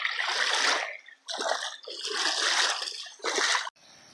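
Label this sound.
rooster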